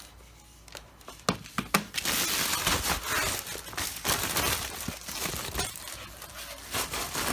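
Unboxing packaging rustling and crinkling while a monitor's stand base is handled and pulled out. A few sharp clicks come about a second in, then steady, irregular rustling.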